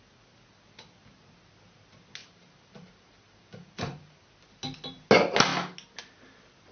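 Small fly-tying scissors snipping while trimming feathers and thread on a fly in the vise: a few scattered snips, then a louder close cluster of snips and handling about four and a half to five and a half seconds in.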